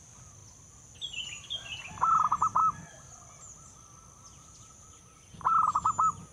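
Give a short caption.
Wild zebra dove (perkutut) cooing.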